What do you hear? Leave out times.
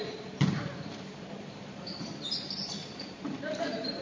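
A volleyball being struck by players' hands and arms during a rally: about five sharp slaps.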